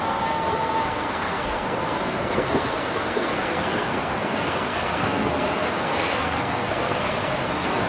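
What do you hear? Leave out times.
Steady rush of water with wind noise on the microphone.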